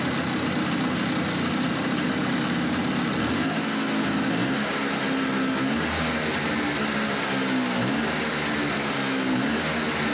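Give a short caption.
1970 Evinrude Skeeter 440 snowmobile's opposed twin-cylinder two-stroke engine running.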